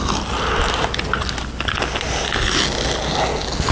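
Thick clear repair tape being peeled off a concrete block: faint crinkling with scattered small clicks.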